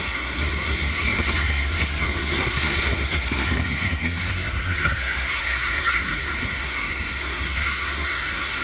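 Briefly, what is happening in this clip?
Racing kart engine heard onboard at speed, its pitch repeatedly falling as the driver lifts for corners and rising again as he accelerates out.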